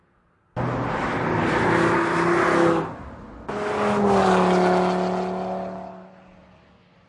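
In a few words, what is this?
car engine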